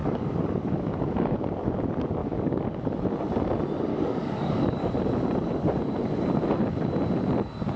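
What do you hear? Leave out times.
Jet engines of a Boeing 737 running steadily as it taxis, a continuous engine rumble and rush.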